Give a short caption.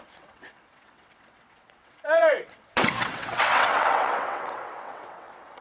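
A short shouted call for the target.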